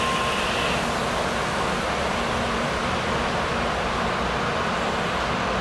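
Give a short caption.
Steady running noise of a Tokaido Shinkansen train.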